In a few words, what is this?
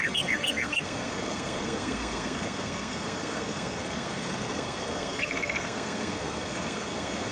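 bulbul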